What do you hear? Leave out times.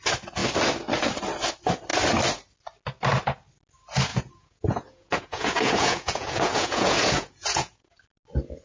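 A cardboard box being opened and unpacked by hand: irregular rustling and scraping of cardboard flaps and paper, in short bursts with brief pauses.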